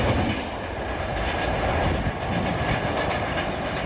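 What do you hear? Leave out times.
Passenger coaches of an express train running past at speed, a loud steady rush with wheels clattering over the rail joints.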